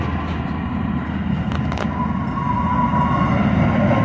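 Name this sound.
light-rail train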